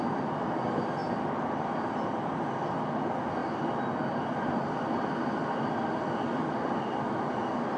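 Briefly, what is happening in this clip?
Onboard running sound of a JR East E233 series electric train, heard inside motor car MoHa E233-1023.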